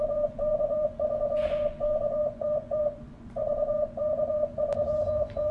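Morse code sent as a single steady beeping tone, keyed in short and long beeps, from an Icom IC-705 transceiver's CW sidetone. The sending pauses briefly about three seconds in, then carries on.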